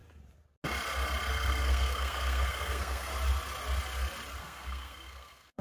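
Wind buffeting the microphone on a moving scooter, a heavy fluctuating rumble with a steady hum of several tones over it. It starts abruptly about half a second in and cuts off just before the end.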